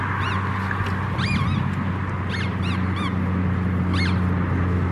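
Rottweiler puppies squealing and whining in short, high, rising-and-falling cries at irregular intervals during a tug-of-war over a cloth toy.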